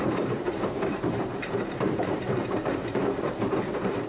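BEKO WMY 71483 LMB2 front-loading washing machine in the wash phase of its Dark Textiles 40-degree program: the drum turns and wet laundry tumbles and sloshes in sudsy water, with irregular thuds and splashes.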